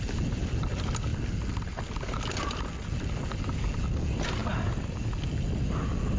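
Mountain bike riding over a dirt trail: a steady low tyre rumble with wind buffeting the microphone, broken by clicks and rattles from the bike over bumps, the sharpest a little before and a little after the middle.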